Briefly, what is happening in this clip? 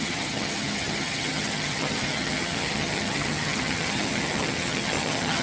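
Small mountain waterfall and stream rushing over rocks: a steady, even rush that grows slightly louder as it comes nearer.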